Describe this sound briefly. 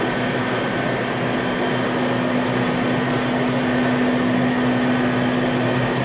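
Steady mechanical hum and whir inside a moving Ferris wheel gondola, with one low steady tone over an even rush of noise.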